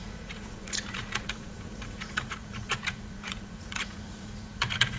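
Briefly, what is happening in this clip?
Computer keyboard being typed on: a dozen or so separate key clicks at an uneven pace, in small clusters, over a faint steady hum.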